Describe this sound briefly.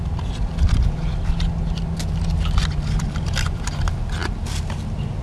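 A new spark plug's cardboard box being handled and opened, and the plug slid out: scattered small clicks, crinkles and scrapes, over a steady low hum.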